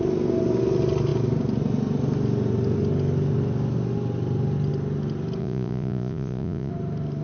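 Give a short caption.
Electric trike riding along a road: steady rumble of tyres and wind, with a faint whine that rises and falls and small rattling clicks from loose parts.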